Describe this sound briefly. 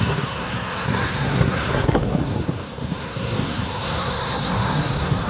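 Twin Rolls-Royce BR710 turbofans of a Bombardier Global 5000 business jet running as it taxis past: a steady rumble with a high jet whine over it.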